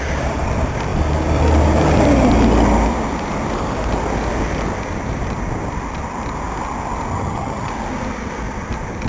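Wind rumbling on the bicycle camera's microphone, mixed with road traffic noise as a motor vehicle passes, loudest about two to three seconds in. A few sharp knocks near the end.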